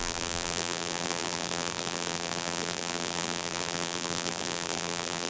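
Rushing water of a shallow river pouring over rocks in rapids: a steady, even hiss that cuts in suddenly.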